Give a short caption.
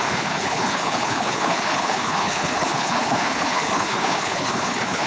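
Small waterfall pouring over a rock ledge into a shallow pool: a steady rush of falling water.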